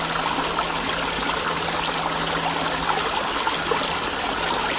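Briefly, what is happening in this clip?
Shallow forest creek trickling steadily over rocks and stones.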